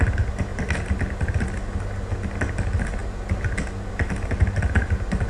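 Typing on a computer keyboard: a quick, irregular run of keystrokes over a steady low hum.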